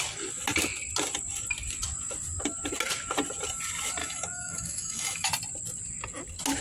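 Scattered light rustles and clicks of hands handling a mesh insect net and a caught grasshopper, over a faint steady high-pitched hiss.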